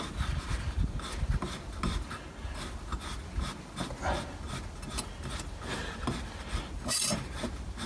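Hands and a cloth rag rubbing and scraping on the plastic end cover of an air-filter housing as it is fitted, with scattered small clicks and one short, louder rasp about seven seconds in.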